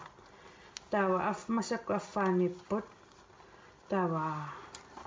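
A woman's voice in short spoken phrases with pauses, and a brief click about half a second in.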